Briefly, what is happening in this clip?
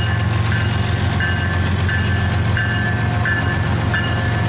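Diesel locomotives led by a Norfolk Southern unit rumble past steadily, with a bell ringing over them.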